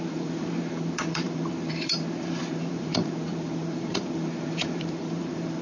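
About six sharp metallic clicks, spread a second or so apart, from a Zippo lighter being handled and struck: the lid snapping and the flint wheel turning as he tries to light it on isopropyl alcohol. A steady low hum runs underneath.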